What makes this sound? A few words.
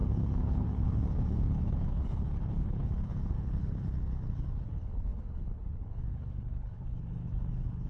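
motorcycle engine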